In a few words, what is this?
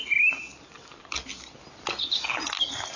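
bird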